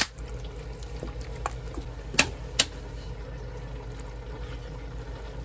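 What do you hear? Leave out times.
A steady low background hum under scattered sharp taps and clicks of a spoon against a ceramic bowl as a seasoning sauce of chopped vegetables is mixed.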